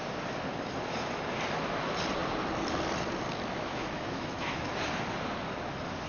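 Steady rushing noise of an indoor ice rink, with skate blades scraping and carving the ice a few times.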